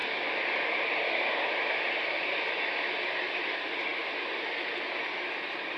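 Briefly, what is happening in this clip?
Jet engines of a four-engined Boeing 747-8F at takeoff thrust as it lifts off and climbs away.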